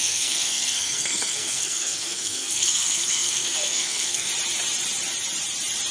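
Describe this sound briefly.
Ladlefuls of batter deep-frying in hot oil in a steel kadai, a steady high sizzle that starts as the batter goes in and holds evenly.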